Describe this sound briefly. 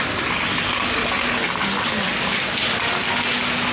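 Busy supermarket background noise, with the phone's microphone rubbing and knocking against clothing as it is carried, and a faint steady low hum for most of it.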